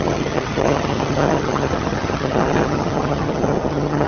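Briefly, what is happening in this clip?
Wind buffeting the microphone in irregular gusts over a low rumble of road traffic.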